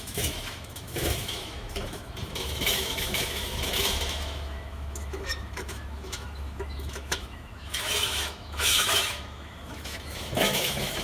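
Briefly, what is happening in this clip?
Weber kettle charcoal grill being handled.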